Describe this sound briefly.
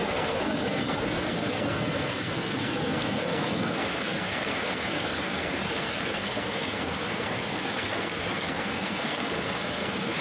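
A small forest stream running and splashing over rocks: a steady rushing of water that gets louder or softer abruptly a few times.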